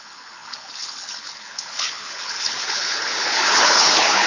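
Shallow paddy water splashing and sloshing as a cone-shaped bamboo fish basket is pushed down into it. A few light splashes first, then the sloshing swells to its loudest about four seconds in.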